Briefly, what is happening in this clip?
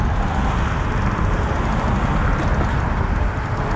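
Steady wind rushing over the microphone, heaviest in the low end, mixed with a wash of road traffic noise.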